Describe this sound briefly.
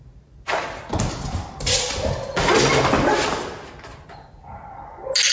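German Shorthaired Pointer puppy whining and yipping in a quick run of short, high calls.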